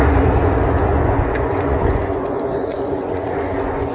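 A motor vehicle passes close by on the road. Its rush of engine and tyre noise is loudest at the start and dies away over about two seconds, leaving a quieter steady hum with a few faint ticks.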